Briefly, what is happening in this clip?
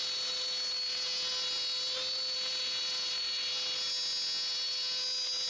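Ingco trim router running at high speed as a CNC spindle, milling through 4 mm Alucobond aluminium composite panel: a loud, steady, high-pitched whine.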